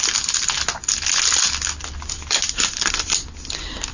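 Clear cellophane packaging crinkling in irregular crackles as a pack of small paper pieces is handled and slid out of its sleeve.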